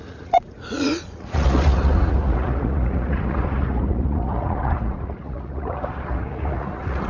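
A quick gasped breath, then a plunge into water about a second in, followed by muffled underwater rushing and bubbling. Two short ticks come before the breath.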